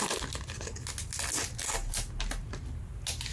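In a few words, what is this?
card pack wrapper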